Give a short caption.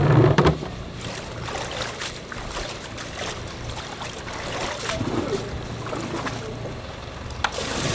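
Water sloshing and splashing in the aerated live-fish tanks on a fish delivery truck as fish are netted out with a long-handled scoop net.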